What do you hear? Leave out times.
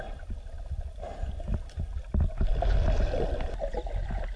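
Underwater sound picked up by the camera during a scuba dive: a diver's exhaled bubbles gurgling in bursts over a low rumble and scattered clicks.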